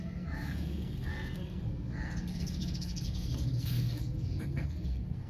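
Tiny kitten mewing three times, short high calls that rise and fall, about a second apart, followed a little later by a brief hissing noise.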